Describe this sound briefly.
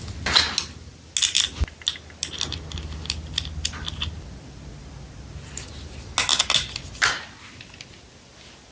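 Hands handling and fitting a small tachometer gauge onto its metal mounting bracket with a ratchet and socket: scattered clicks, taps and rustles of the parts.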